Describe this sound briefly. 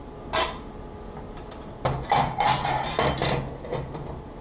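Stainless steel buckler parts (a hammered dome and a flat sheet-metal plate) being handled on a steel workbench, clanking and scraping against it. A few knocks come first.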